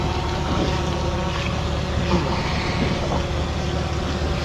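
Wind buffeting the microphone and water moving around a kayak while a large halibut is held at the surface beside it, over a steady low hum.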